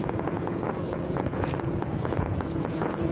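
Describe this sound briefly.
Fireworks display: rapid, dense crackling and popping from bursting aerial shells and a low fountain effect, with a steady low tone running underneath.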